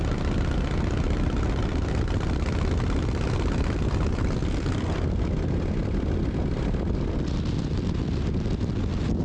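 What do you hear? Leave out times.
V-twin cruiser motorcycle running at road speed, its engine mixed with steady wind and road noise on a bike-mounted camera.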